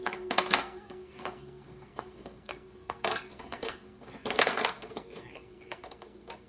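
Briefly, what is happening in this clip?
Plastic toy pieces on a baby's activity-jumper tray clacking and rattling as the baby handles and bangs them: a string of uneven sharp clacks, several louder knocks among them, over a faint steady hum.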